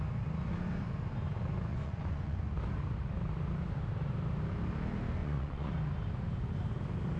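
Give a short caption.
Suzuki Raider 150 Fi motorcycle under way, its single-cylinder four-stroke engine running at a steady pace.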